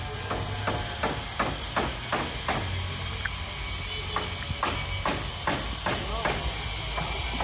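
Hammer blows on a roof's wooden battens, sharp knocks at about three a second in two runs with a short break between.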